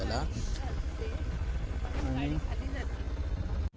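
Motorcycle riding along a dirt trail: engine running with a steady low rumble. It cuts off suddenly near the end.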